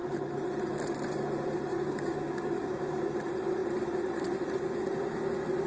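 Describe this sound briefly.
Car driving along: steady engine, tyre and wind noise, the engine note slowly rising as it gathers speed.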